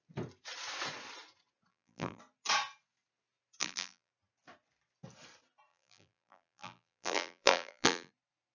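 Shrink-wrap plastic crinkling as a sealed box of hockey cards is unwrapped, then a series of sharp taps and thunks as the cardboard box and card packs are handled and set down on a glass-topped counter.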